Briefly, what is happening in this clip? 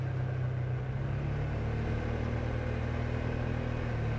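ATV engine running while riding a trail, its pitch stepping up and down with the throttle.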